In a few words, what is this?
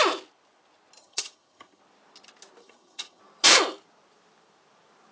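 air wrench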